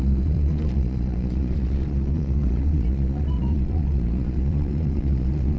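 Airliner cabin noise on the landing approach: the steady low rumble of the jet engines and rushing air, heard from inside the cabin.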